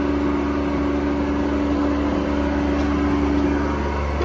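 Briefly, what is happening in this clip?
Busch RA 0100 rotary vane vacuum pump on a Howden Mollervac 800 vacuum packing machine, running.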